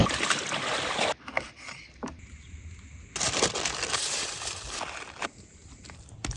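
A quick run of hands-on cooking sounds: a handheld butane torch hissing as it singes a raw chicken, then parchment paper crinkling as it is folded around the chicken about three seconds in, then wet clay squelching as it is kneaded by hand near the end.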